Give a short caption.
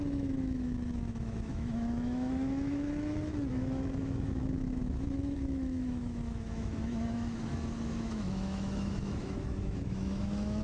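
Inline-four sportbike engine heard from the rider's seat at road speed, its pitch climbing and falling with the throttle several times, with a couple of sudden drops in pitch, over a steady rush of wind.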